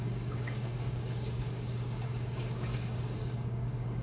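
Kitchen tap running water into a sink, with a steady hiss that shuts off about three and a half seconds in. A steady low hum runs underneath throughout.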